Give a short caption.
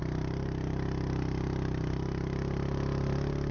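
Quad bike engine running steadily while towing a knee boarder on a rope, its pitch creeping slowly upward.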